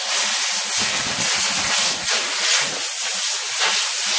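Can of compressed air hissing steadily through its thin straw, blowing dust out from between a CRT monitor's front-panel knobs and buttons.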